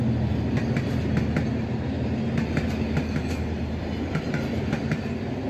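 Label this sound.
train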